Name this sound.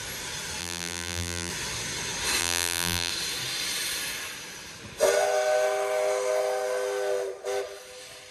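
steam locomotive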